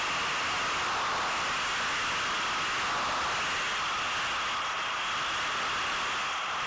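Yamaha WR250 enduro motorcycle riding over a dirt track, its engine and wind on the camera microphone making a steady hiss.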